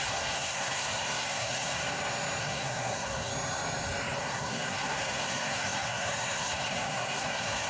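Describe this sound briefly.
Large radio-controlled scale BK 117 helicopter running on the ground with its main rotor turning: a steady whine over a rushing noise.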